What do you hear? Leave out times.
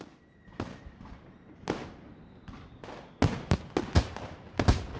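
Fireworks display: a rapid, irregular barrage of bangs from bursting shells.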